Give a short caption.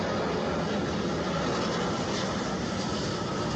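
Boeing 787-10 airliner's jet engines on final approach.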